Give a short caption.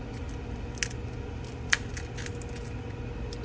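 A thin pick scraping and prying at broken back glass on a phone, making scattered light clicks and scratches as glass fragments come away.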